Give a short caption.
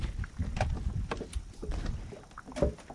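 A hooked bass being landed beside a fishing boat.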